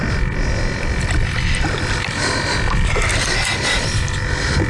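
Wind rumbling on the microphone over open water, with scattered light clicks and ticks as hands handle the fishing line at a baitcasting reel.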